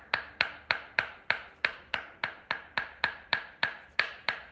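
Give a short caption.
Tok sen massage.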